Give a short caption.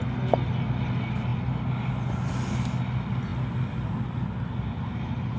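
Steady traffic rumble from a nearby elevated highway.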